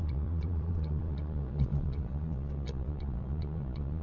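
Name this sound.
car indicator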